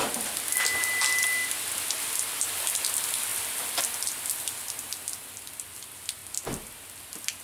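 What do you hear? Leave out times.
Hail pelting a paved street.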